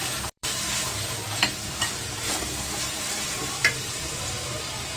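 Onion-and-tomato masala sizzling in oil in a black iron karahi while a silicone spatula stirs and scrapes it, with a few sharp taps of the spatula on the pan. The masala is fried until the oil has separated, with fried onions just stirred in. The sound cuts out briefly about half a second in.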